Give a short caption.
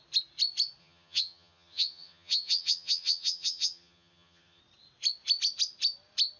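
Female brown-throated sunbird (kolibri kelapa) singing hard.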